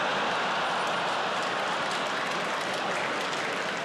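Large theatre audience laughing and applauding, a steady mass of clapping and laughter that eases slightly near the end.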